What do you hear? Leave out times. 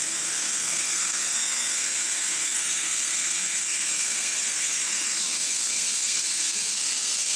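CNC plasma torch cutting 3 mm steel plate.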